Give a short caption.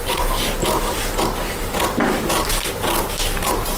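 Scissors cutting through a paper dress pattern.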